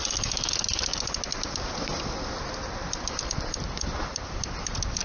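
Fishing reel clicking rapidly, about eight clicks a second, in two runs with a pause of about a second after the first, over wind and water noise.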